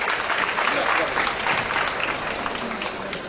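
Audience applauding: a dense, steady clatter of many hands clapping.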